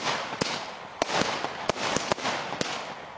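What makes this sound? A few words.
fireworks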